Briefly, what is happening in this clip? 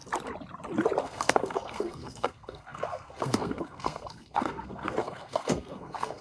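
Kayak paddle strokes: the blades dip into and lift out of calm water again and again, each stroke a short splash with dripping.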